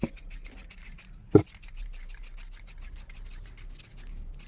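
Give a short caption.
Aerosol spray can of glossy black paint.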